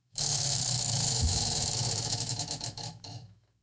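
Tabletop prize wheel spinning, its pointer clicking rapidly against the pegs, the clicks slowing until the wheel stops about three seconds in. A low thump partway through.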